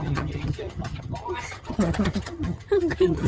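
People talking in short phrases, untranscribed, mostly in the second half.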